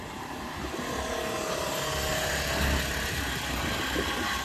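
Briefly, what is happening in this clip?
Engines of side-by-side utility vehicles (UTVs) driving across sand.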